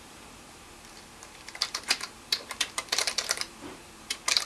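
Typing on a computer keyboard: runs of quick key clicks starting about one and a half seconds in, a short pause just before the four-second mark, then another quick run.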